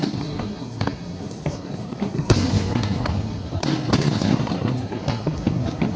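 Aerial fireworks going off: a rapid string of bangs and pops over a continuous low rumble, with the sharpest bang about two seconds in.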